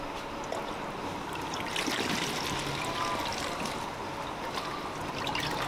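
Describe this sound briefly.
Milk poured from a plastic jug through a plastic funnel into a plastic bottle, trickling steadily as the bottle fills.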